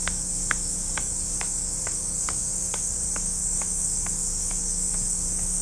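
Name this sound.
cicadas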